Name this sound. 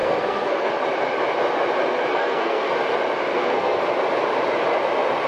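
train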